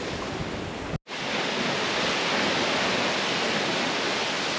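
Ocean surf washing over shoreline rocks: a steady rush of water, broken by a momentary gap about a second in.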